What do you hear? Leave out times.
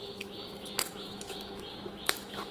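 Close-up wet chewing and mouth smacks as handfuls of rice and vegetable curry are eaten by hand, with many sharp clicks over a steady low hum. A high, rapidly pulsed chirping comes and goes in the background several times.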